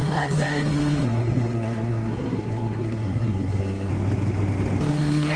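Subaru EA82 flat-four engine running, heard from inside the wagon's cabin. It holds a steady hum whose note drops lower about a second in and rises again about four and a half seconds in.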